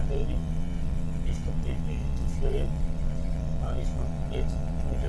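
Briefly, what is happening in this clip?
Steady electrical mains hum with a stack of overtones, with faint, brief voice-like sounds over it now and then.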